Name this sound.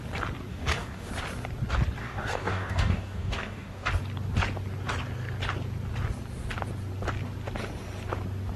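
footsteps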